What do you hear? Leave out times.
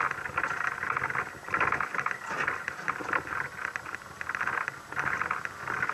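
A 4WD driving off-road over sand, gravel and a dirt track, heard from a camera mounted on the vehicle: a dense, uneven rattle and crackle from the mount and the tyres on loose ground.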